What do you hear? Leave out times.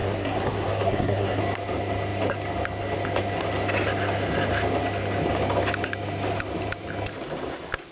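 AEG Lavamat 76730 front-loading washing machine with its drum turning: a steady motor hum with scattered clicks and knocks.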